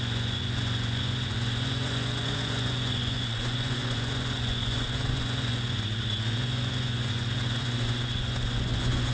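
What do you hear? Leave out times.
Electric motor and propeller of a radio-controlled aircraft carrying the camera, running steadily: a constant hum with a high whine above it, its pitch wavering slightly.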